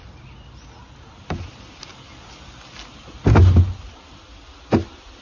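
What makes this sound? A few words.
trash bin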